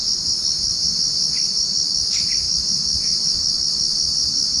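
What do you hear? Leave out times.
A steady, high-pitched insect chorus drones without a break, with a fine fast pulse.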